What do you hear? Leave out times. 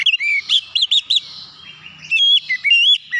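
Oriental magpie-robin singing loudly.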